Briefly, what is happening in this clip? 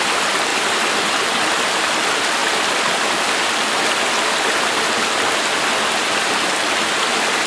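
Mountain stream running over smooth rock slabs and through a small cascade between boulders: a steady, even rush of water.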